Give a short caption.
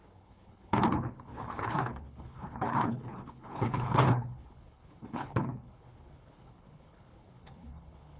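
Hard plastic and wire scrap from a CRT monitor's deflection yoke being handled and pulled apart on a table.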